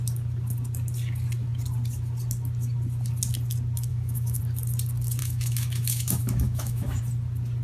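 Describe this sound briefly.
Light, scattered clicks and rustles from a puppy moving about and being petted, over a steady low hum.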